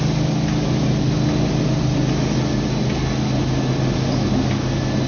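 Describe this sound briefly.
Maxis automatic carpet washing machine running, its electric motors and brushes giving a steady mechanical hum.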